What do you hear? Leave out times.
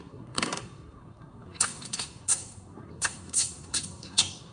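Boiled crawfish shells cracking and snapping as they are peeled and eaten.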